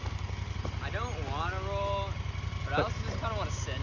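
2018 Honda Pioneer 1000 side-by-side's parallel-twin engine running at low revs as it creeps down a steep trail: a steady, even low pulse.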